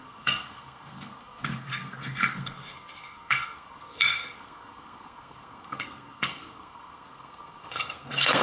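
Knife and fork clinking and scraping against a plate as a burger is cut and its bun opened: a handful of sharp, separate clinks, then a longer, louder clatter near the end.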